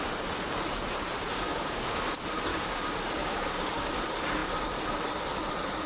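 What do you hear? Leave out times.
Loud, even rushing noise with a faint steady high tone in it, coming through the call from a participant's unmuted microphone.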